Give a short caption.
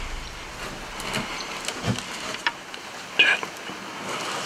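Hunters whispering in a deer blind, with scattered light clicks and taps.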